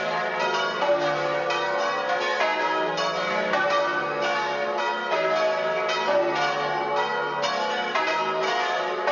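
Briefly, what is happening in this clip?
Several hand-rung church bells swinging in their wooden frame, ringing a loud, continuous peal of overlapping strokes, heard close up in the bell chamber.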